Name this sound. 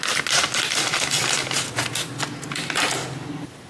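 plastic packet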